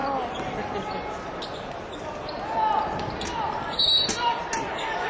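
Basketball game action on a hardwood court: a ball bouncing and sneakers squeaking in short chirps, over a steady arena crowd hum.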